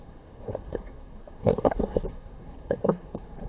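River water heard underwater from a submerged action camera: a muffled, gurgling background with scattered short knocks and bubbly pops, a cluster of them about one and a half seconds in and more about a second later.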